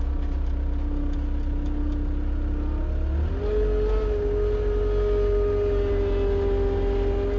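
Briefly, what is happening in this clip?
Bobcat skid steer's diesel engine running.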